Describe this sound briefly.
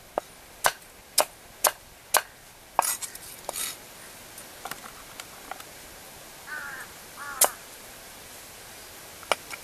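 Cleaver chopping sweet potato on a wooden chopping block.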